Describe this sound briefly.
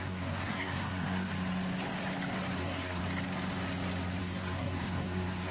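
Kubota DC-70 rice combine harvester's diesel engine and threshing machinery running steadily while it cuts rice, a deep, even hum with a wavering drone above it.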